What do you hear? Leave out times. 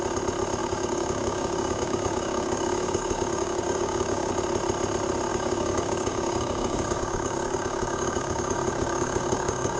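ATV engine running at a steady speed while riding along a rough trail, heard from on board.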